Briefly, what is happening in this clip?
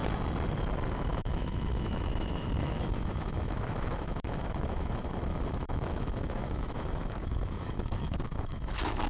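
FPV quadcopter's motors and propellers running with heavy wind noise and a faint high whine.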